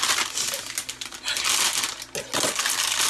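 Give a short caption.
Plastic bag of frozen broccoli florets crinkling and rustling as it is handled.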